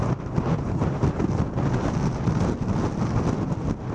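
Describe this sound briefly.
Strong wind buffeting the camcorder's microphone through its plastic-wrap covering, a loud, uneven rumble over heavy surf breaking on rocks.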